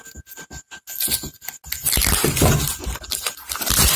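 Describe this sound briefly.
Packing tape being ripped and peeled off a cardboard tube by hand.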